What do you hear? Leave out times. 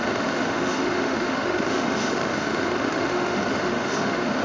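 Film projector running steadily, its motor and film mechanism making an even whirring clatter with a constant hum.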